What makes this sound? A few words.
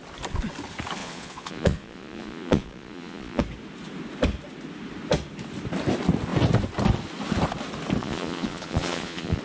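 axe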